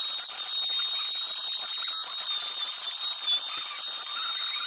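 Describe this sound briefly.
CNC Shark router spindle running with a steady high whine while a V-bit carves wood, the pitch dipping slightly now and then.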